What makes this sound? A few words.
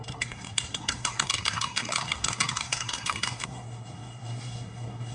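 food preparation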